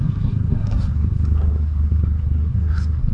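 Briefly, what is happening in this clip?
A 2008 Volkswagen Polo sedan's engine idling steadily through its aftermarket stainless sport exhaust. A few light clicks and knocks come over it as the driver gets into the seat.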